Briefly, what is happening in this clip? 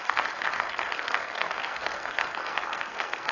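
Audience applauding.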